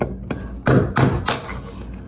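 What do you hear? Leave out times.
Hammer striking a long steel chisel, sharp knocks in short groups of two to four with pauses between, chipping pieces of an old broken PVC toilet flange out from inside the drain pipe.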